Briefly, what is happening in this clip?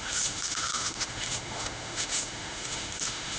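Small plastic jelly cups being handled and their film lids peeled off.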